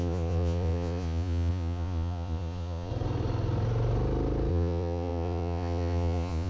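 Yamaha XT600's single-cylinder four-stroke engine running under way on a dirt track, its note dipping about a third of the way in and then picking up again. A clicking clatter comes through near the start and again near the end.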